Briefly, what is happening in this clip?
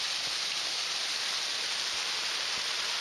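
Small waterfall pouring from a stone culvert onto rocks.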